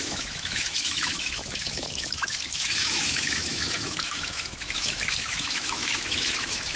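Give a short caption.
Water running from a garden hose into a large metal basin as chunks of fish are rinsed and handled by hand, with splashing.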